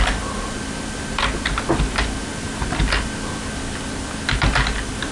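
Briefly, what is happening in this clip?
Computer keyboard being typed on in short bursts of a few keystrokes.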